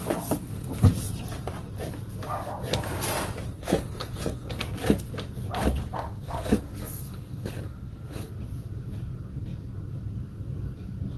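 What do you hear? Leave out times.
Sewer inspection camera cable being pushed down a floor drain: a steady low hum with irregular clicks and knocks, and a few short pitched sounds scattered through.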